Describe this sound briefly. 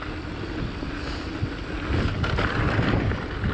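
Rockrider mountain bike riding a trail: tyres rolling and crunching over gravel and rock, with irregular clatter from the bike and wind rumbling on the microphone.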